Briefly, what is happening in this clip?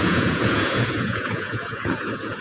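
LiuGong wheel loader's diesel engine running against the steady noise of a stone-crushing plant.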